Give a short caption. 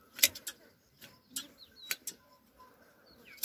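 Hand shears snipping through a sheep's fleece: sharp metallic clicks at uneven intervals, with faint bird chirps behind.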